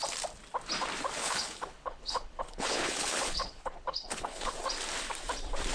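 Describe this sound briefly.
Domestic chickens clucking, a steady string of short repeated calls. Several louder bursts of rustling and scraping from garden work cut across them.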